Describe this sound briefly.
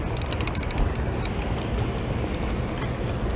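Steady rushing noise of shallow flowing river water, with wind on the microphone and a low rumble underneath.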